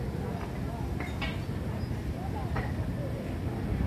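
Street ambience of a pedestrian shopping street: indistinct chatter of passersby over a steady hum of background noise, with three short sharp clicks.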